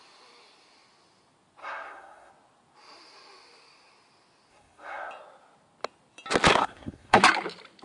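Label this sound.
rooster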